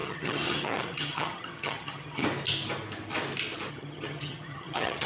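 Eating sounds: irregular soft clicks and smacks of fingers mixing rice on a plate and of chewing, over a low steady hum.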